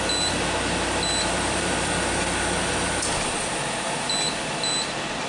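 Tosot Tranquility 8,000 BTU window air conditioner running with a steady fan noise, giving four short high beeps as its temperature setting is changed. A low hum stops after a click about three and a half seconds in.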